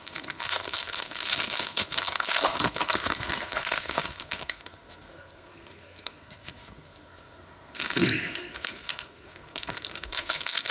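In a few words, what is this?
card pack wrapper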